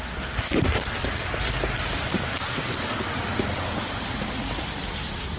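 Two sharp thumps about half a second in, then a run of light, quick footsteps on hard steps with phone handling rustle.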